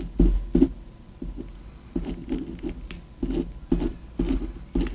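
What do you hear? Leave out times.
Irregular small taps, clicks and scratches of things being handled at a desk close to the microphone, with a few louder knocks and dull thumps.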